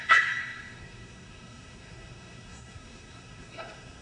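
Toy poodle yelping: one high-pitched yelp just after the start, rising at its onset and trailing off over about half a second. A faint short whine follows near the end.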